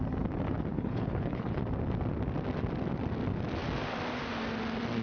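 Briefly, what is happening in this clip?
DJI Phantom 2 quadcopter's electric motors and propellers humming steadily in flight, heard from on board.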